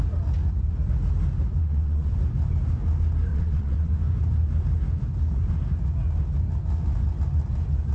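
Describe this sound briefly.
Steady low rumble heard inside a Caltrain Gallery passenger car of a diesel-hauled train running along the track: wheels on the rails and the moving car body.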